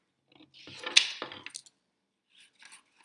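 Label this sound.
scissors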